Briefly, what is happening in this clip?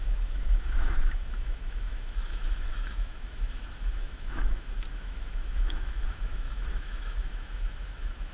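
Steady low wind rumble on the microphone and faint water lapping against the rocks, with a few soft knocks.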